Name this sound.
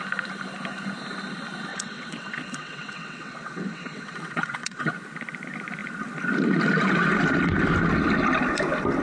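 scuba regulator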